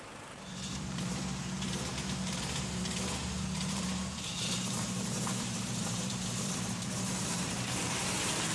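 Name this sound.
rally car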